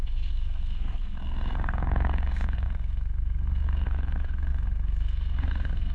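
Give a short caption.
Steady wind rumble buffeting the microphone on a small boat in open, choppy water.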